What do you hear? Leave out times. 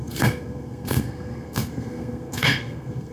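Kitchen knife chopping onion on a plastic cutting board.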